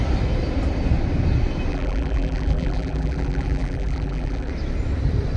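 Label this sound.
freight train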